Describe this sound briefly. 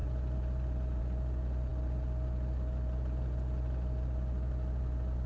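Robinson R22 helicopter's engine and rotor drive running during start-up, a steady loud drone picked up through the headset intercom.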